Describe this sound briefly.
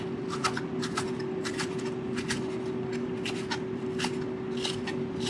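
Chef's knife slicing carrot and onion on a wooden cutting board.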